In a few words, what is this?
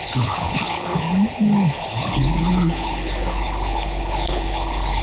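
lion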